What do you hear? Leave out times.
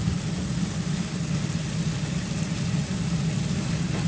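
Curry gravy sizzling and simmering in a nonstick frying pan while a spatula stirs and scrapes through it, over a steady low hum.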